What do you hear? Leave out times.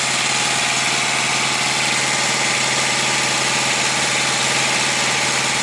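A semi truck's auxiliary power unit, a small diesel engine, idling steadily with no change in speed.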